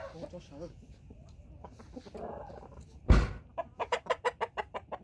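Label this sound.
rooster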